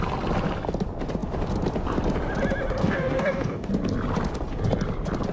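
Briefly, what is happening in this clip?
Hooves of a herd of wild Namib desert horses trotting and galloping over stony desert ground in a dense, continuous clatter.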